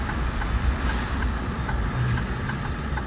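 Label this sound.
bus engine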